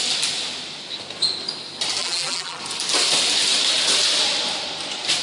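Airsoft guns firing in bursts, sharp clicks and cracks over a steady hiss, busiest about two and a half to four seconds in, in a large hall.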